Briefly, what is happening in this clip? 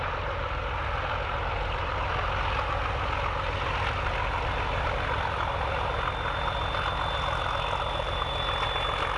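Two diesel locomotives double-heading a passenger train approach under power, their engines' low drone growing louder as they near.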